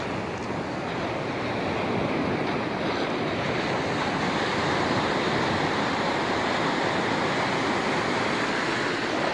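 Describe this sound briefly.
Gentle sea surf washing in at the water's edge, swelling and easing, with wind noise on the microphone.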